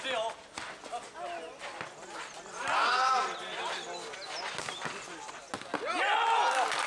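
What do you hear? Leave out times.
Nohejbal ball being kicked, headed and bouncing on a clay court during a rally: a string of short thuds and slaps, with players' calls between them.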